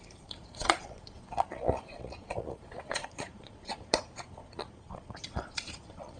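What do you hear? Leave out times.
Close-miked chewing and biting of a fried chicken drumstick, with irregular sharp clicks and wet mouth smacks.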